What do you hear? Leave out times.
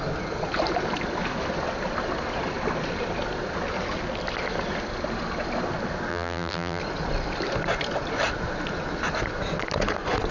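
Water sloshing and gurgling, a steady churn.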